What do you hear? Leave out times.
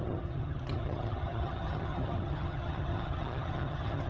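Steady wind rumble on the microphone and tyre noise from a bicycle being ridden, with a few light clicks scattered through.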